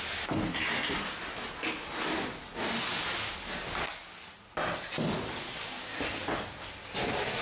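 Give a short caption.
Cardboard boxes and trays being handled: rustling and scraping, with a few dull knocks.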